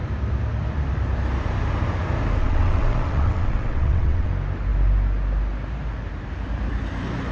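Street traffic: a continuous low rumble of passing vehicles, swelling about two and a half to four and a half seconds in and easing off after.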